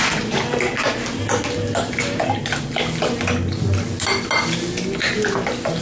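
A wire whisk beating a liquid egg, cream, milk and sugar mixture in a glass bowl. The wires click against the glass in quick, irregular strokes.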